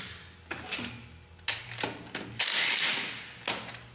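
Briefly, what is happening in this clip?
Hand tools and metal parts clanking and scraping while the rear bolts of an ATV front brake caliper are worked loose.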